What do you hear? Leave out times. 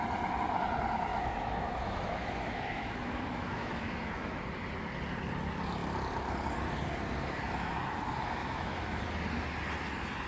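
Road traffic.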